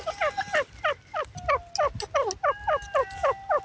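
Grey francolin calling: a fast, shrill run of short falling notes, about five a second. Longer held whistled notes lie over it at the start and again from about halfway on, as if more than one bird is calling at once.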